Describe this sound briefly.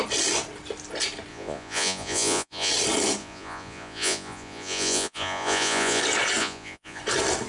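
A person slurping noodles, loud wet sucking slurps repeated a dozen or more times with short pauses between.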